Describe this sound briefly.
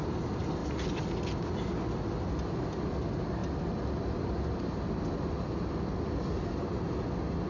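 Steady cabin noise of an Airbus A320-200 in cruise: the constant low roar of the engines and the airflow over the fuselage.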